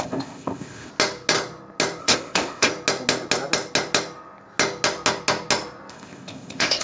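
Ball-pein hammer tapping the handle of a screwdriver used as a drift on a starter motor's gear housing clamped in a vise, driving out the worm shaft. Runs of quick, sharp metallic taps, several a second, with short pauses between runs.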